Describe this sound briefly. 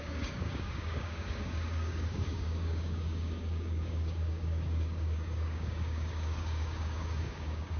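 Class 142 Pacer diesel multiple unit pulling away.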